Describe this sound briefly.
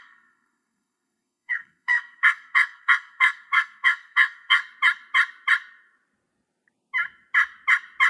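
Turkey pot call with a gray slate surface over a copper soundboard in a tulipwood pot, worked with a light striker.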